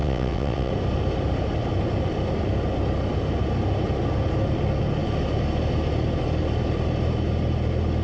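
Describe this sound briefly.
Small single-engine piston airplane's engine and propeller running steadily, heard from inside the cabin.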